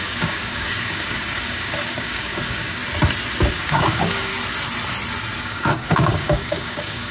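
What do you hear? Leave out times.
Pea shoots and bacon sizzling in a frying pan while being tossed with chopsticks: a steady frying hiss.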